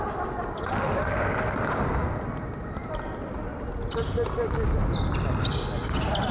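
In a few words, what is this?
volleyball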